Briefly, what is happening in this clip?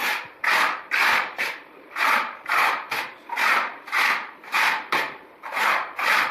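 Plastic float scraping across a wet rustic texture coat on a wall, in repeated rubbing strokes that form the texture's grain.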